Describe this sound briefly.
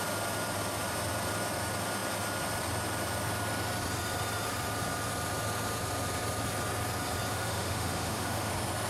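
The 428 Cobra Jet V8 of a 1969 Ford Torino Talladega being started.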